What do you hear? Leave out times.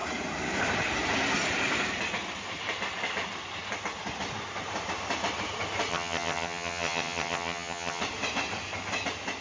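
Electric-hauled passenger train of ICF coaches passing close by at speed.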